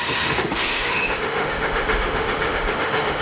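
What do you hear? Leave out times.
Passenger cars rolling past at close range, wheels clicking over rail joints.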